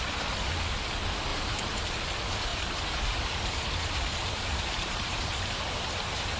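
Steady rushing outdoor noise with a low, wavering rumble beneath it, broken by a brief dropout near the end.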